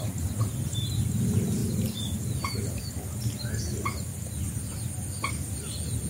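Small birds giving short, scattered chirps over a faint, steady low rumble in the open air of a rice field.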